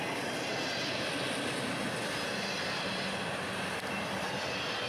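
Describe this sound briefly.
BNSF intermodal freight train's cars rolling past close by, a steady loud rumble and clatter of steel wheels on rail, with some high-pitched wheel squeal.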